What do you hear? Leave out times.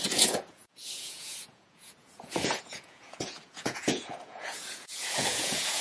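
A large cardboard shipping box being opened and unpacked.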